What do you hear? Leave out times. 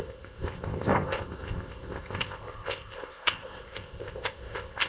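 Close-miked mouth sounds of a man eating an Indian mutton curry and rice meal.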